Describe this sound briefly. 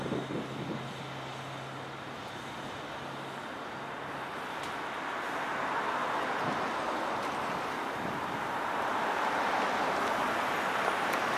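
Road traffic at a busy junction.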